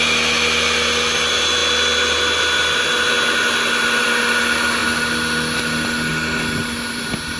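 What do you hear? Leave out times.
Corded electric car polisher running steadily, buffing a medium-cut all-in-one compound into the paint of a car's hood.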